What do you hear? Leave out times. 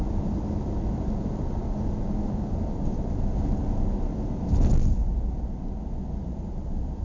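Steady road and engine noise from a moving car.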